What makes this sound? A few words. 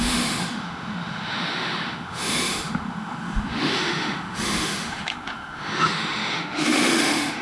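breathing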